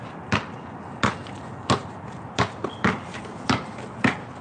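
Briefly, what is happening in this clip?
Basketball dribbled on pavement.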